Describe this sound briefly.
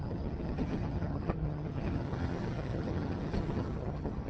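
On-board noise of an enduro stage run: a steady rumble with wind buffeting the microphone, broken by a few sharp knocks from the rough trail.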